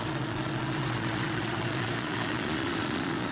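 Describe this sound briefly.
Sperry New Holland combine harvester running steadily while harvesting rice.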